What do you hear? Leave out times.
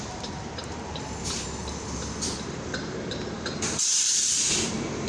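A New Flyer XN40 city bus running at the stop.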